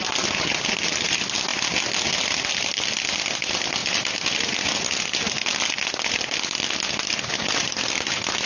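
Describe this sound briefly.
A large fire of burning paper offerings and a wooden ritual boat, crackling and popping densely and without pause.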